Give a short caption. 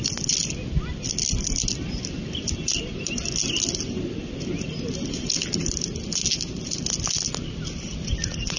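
Nylon cast net being handled, its mesh rustling and crackling in irregular sharp clicks as fish are picked out of it by hand.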